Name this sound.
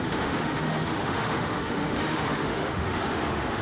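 backup alarm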